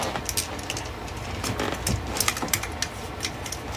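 Light, irregular clicks and taps of metal calipers being handled and set against a drive shaft's coupling flange and U-joint yoke.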